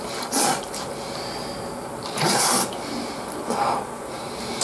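Eating noises: a man slurping mouthfuls of gyudon (simmered beef and onion over rice) off chopsticks, with a short loud slurp about half a second in and a longer one around two and a half seconds, and smaller mouth sounds between.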